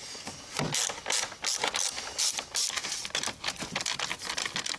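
Ratchet with a 10 mm socket on an extension clicking in quick, irregular runs as it loosens bolts on an engine cover.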